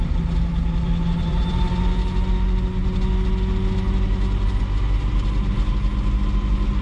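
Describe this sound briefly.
Turbine engine of a Mosquito ultralight helicopter running with its rotor turning, a heavy low rumble under a steady whine.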